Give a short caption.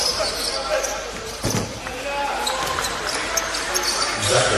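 Basketball game sound in an indoor arena: a ball bouncing on the hardwood court amid players' voices and shouts echoing in the hall.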